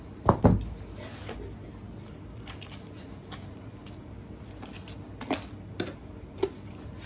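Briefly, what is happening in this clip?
Boning knife slicing and scraping through a beef hindquarter as the meat is cut away from the bone: soft, irregular cutting and scraping sounds over a steady low hum.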